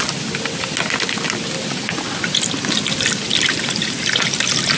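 Orange drink poured from a clear plastic MRE beverage bag into a small plastic cup, a faint trickle of liquid, with a few light clicks about a second in.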